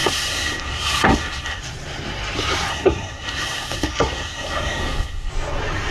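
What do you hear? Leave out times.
Handling noise from a Babybjorn One Air Mesh baby carrier: several sharp clicks and knocks of its plastic waist-belt buckle.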